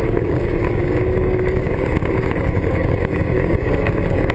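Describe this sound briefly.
Honda Pioneer 1000 side-by-side's engine running steadily under way on a rough dirt trail.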